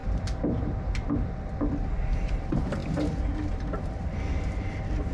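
A handful of sharp knocks and clunks, some with a short hollow ring, from a ride-on mower's cutting deck being handled and shifted into place, over a low steady rumble.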